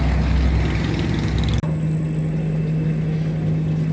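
Fish deep-frying in a large wok of hot oil: a dense, steady sizzle over a low rumble. It cuts off abruptly about two seconds in and gives way to a steady low hum.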